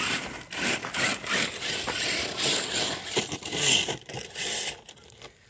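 Traxxas TRX-4 RC crawler spinning a donut on loose gravel, its JConcepts Fling King tyres scrabbling and spraying gravel in a rough, crunching noise. The noise stops about four and a half seconds in as the truck tips over.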